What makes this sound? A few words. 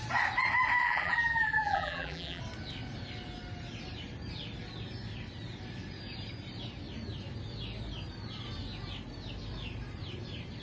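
rooster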